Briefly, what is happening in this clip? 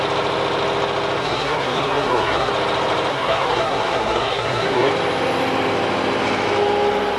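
Liebherr R934 crawler excavator's diesel engine running steadily under hydraulic load as the boom and tilt-rotator bucket work.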